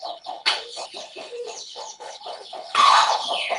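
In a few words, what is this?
chicken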